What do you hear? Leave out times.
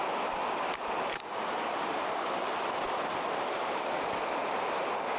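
Steady rushing of a rocky mountain river.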